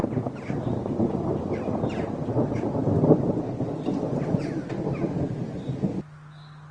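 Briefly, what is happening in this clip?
Birds calling in many short chirps.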